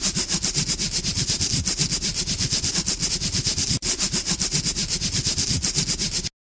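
A rhythmic rasping, scratching noise at about eight strokes a second, with a short break about four seconds in; it cuts off suddenly near the end.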